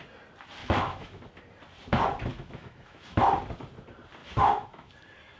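Knee strikes into a freestanding rubber training dummy held in a clinch. There are five dull thuds about a second and a quarter apart, each with a short, sharp exhaled grunt.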